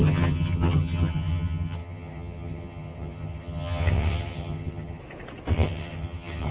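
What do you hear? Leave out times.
Dashcam audio of a car driving on a winter road.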